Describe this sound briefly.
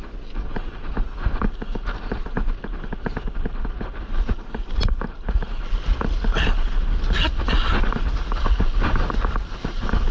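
Water splashing and slapping against a stand-up paddleboard and its board-mounted camera as the board rides a wave.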